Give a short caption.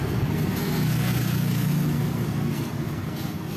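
A road vehicle's engine running, a low hum that fades slowly.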